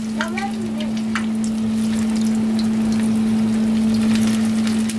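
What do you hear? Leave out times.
Plantains frying in hot oil, sizzling steadily with fine crackling pops, over a steady low hum.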